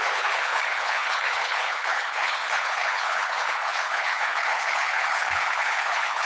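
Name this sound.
applause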